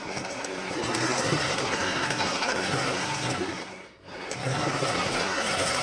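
Sewing machine running at speed during free-motion quilting, the needle stitching rapidly through the quilt layers. It slows to a brief near-stop about three and a half seconds in, then runs fast again.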